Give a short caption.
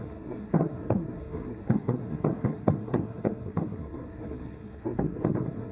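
Aerial firework shells bursting in a rapid, near-continuous finale barrage.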